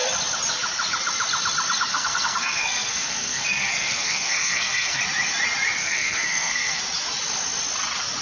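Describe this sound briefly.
Outdoor ambience of birds and insects.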